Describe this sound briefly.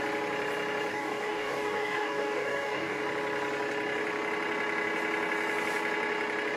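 Massey Ferguson tractor's diesel engine idling steadily, heard from inside the cab while the tractor stands still.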